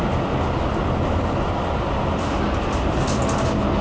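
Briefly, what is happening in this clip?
Stockholm metro train running, heard from inside the carriage: a steady rumble and hum of wheels and motors on the rails.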